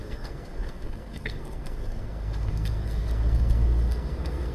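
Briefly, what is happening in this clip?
Close-miked eating of instant ramyun noodles.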